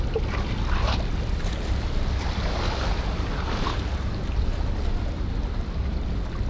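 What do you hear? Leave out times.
Wind on the microphone, a steady low rumble, with small waves splashing against the shore several times.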